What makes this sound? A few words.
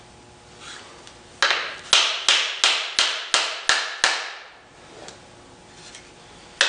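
sanding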